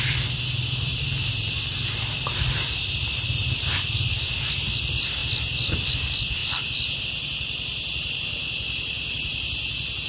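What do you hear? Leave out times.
Field insects chirring steadily, with a higher, rapidly pulsed chirp that comes in and out several times.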